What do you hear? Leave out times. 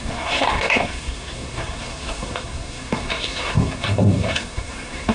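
Handling noise of plastic mixing bowls: scattered light clicks and knocks as raw venison chunks are tipped from one bowl into another on a kitchen scale.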